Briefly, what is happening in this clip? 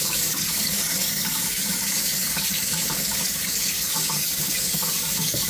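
Water running from a tap into a sink, most likely rinsing clay off the toy dinosaurs.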